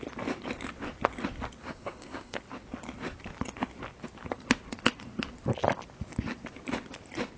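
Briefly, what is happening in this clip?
Close-miked chewing of strawberry tart with cream and pastry: a dense, uneven run of short wet mouth clicks and small crunches.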